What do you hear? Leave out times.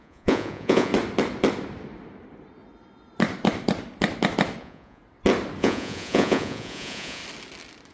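Consumer aerial firework cake firing in volleys.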